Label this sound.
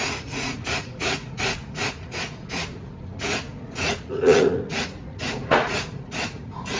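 aerosol spray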